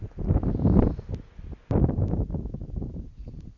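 Wind buffeting a phone's microphone in gusts, loudest about half a second in and again about one and a half seconds in, then easing off.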